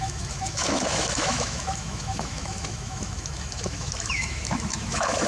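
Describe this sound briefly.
Monkeys swimming and scrambling at a pool's edge, splashing the water.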